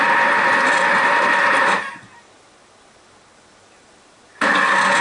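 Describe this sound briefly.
Thermomix TM5 food processor on its dough-kneading setting, its motor and blade churning a thick quark, yogurt and oat mixture in two short bursts with a pause between.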